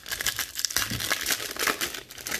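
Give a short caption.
Foil baseball-card pack wrappers being torn open and crinkled by hand, in repeated bursts with short pauses between them. A few sharp clicks are heard among the crinkling.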